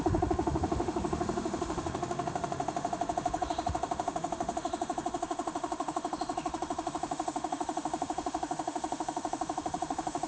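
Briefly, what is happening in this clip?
Air compressor running steadily to feed a spray gun.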